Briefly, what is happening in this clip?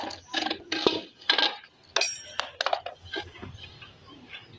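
Metal tools and motor parts clinking and knocking on a concrete floor as a washing machine motor is handled.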